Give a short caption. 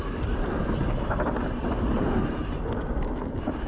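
Mountain bike riding down a dry dirt singletrack: wind rushing over the camera's microphone, with the tyres running over dirt and the bike rattling over small bumps in steady scattered knocks.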